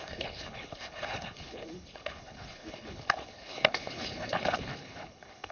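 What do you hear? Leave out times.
Wind buffeting an action camera's microphone as a tandem paraglider descends and lands, a loud low rumble.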